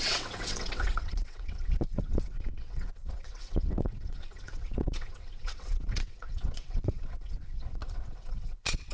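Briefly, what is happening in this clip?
Engine coolant draining out of a disconnected radiator hose into a catch container, pouring and dripping, with scattered knocks and clicks of handling.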